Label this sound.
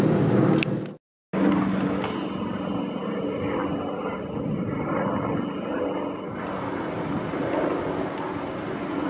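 propeller aircraft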